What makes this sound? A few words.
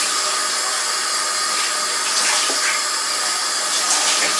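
water tap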